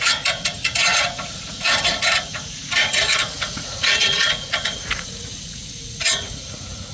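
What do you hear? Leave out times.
Small hand ratchet wrench clicking in quick runs as the nuts on U-bolt clamps are tightened, with short pauses between runs.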